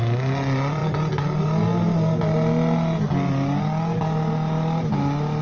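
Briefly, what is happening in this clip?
Daihatsu Feroza 4x4's engine revving hard under load as it climbs a steep rocky track. The pitch rises and falls again and again as the throttle is worked.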